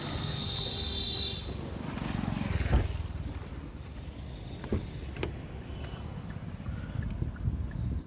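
Low rumble of street traffic and handling noise as someone gets out of a car. A little under three seconds in, the car's rear door shuts with one loud thump, followed by a few lighter knocks.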